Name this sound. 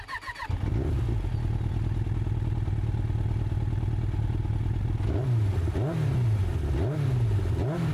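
motorcycle engine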